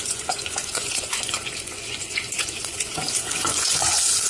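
Boiled eggs frying in hot oil in a pan: a steady sizzle with frequent sharp crackles and spits. About three seconds in a spatula scrapes and knocks in the pan as an egg is scooped out.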